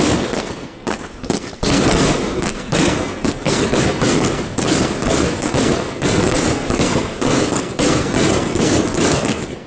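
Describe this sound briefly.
Sovereign 'Colourful Willows and Crazy Diamonds' 1.3G firework barrage cake firing.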